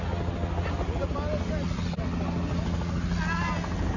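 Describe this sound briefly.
Helicopter in flight, heard from inside its doors-off cabin.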